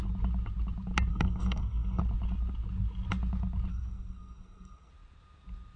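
A horse's hooves knocking on the floor of a horse truck as it is led through, a few sharp separate knocks over a low steady engine rumble. The rumble and the knocks fade out about four and a half seconds in.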